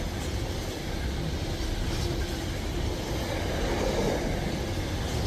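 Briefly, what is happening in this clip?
Container freight train's wagons rolling past close by over a steel girder bridge, with a steady rumble and clatter of wheels on rail.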